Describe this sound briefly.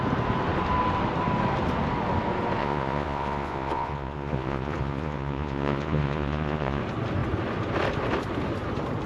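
Wind buffeting the microphone while riding a moped: a steady rumbling rush with scattered sharp knocks.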